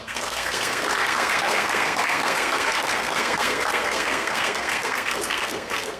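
Audience applauding, starting right away and dying down near the end.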